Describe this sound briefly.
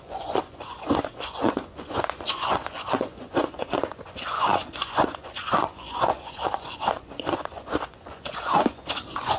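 Shaved ice being crunched and chewed in the mouth: a steady run of irregular, quick crunches.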